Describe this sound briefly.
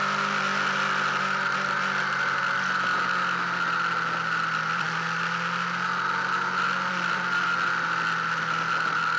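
Yamaha FZ8 motorcycle's inline-four engine running steadily at road speed.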